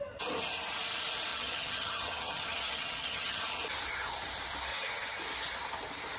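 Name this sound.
frying food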